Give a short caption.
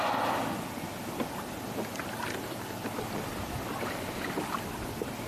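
Water lapping and dripping around a kayak on calm sea, with small drips and splashes throughout.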